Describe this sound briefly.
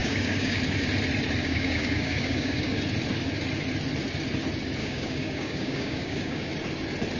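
Locomotive-hauled passenger train of RZ25T and RZ25Z coaches rolling slowly out of a station.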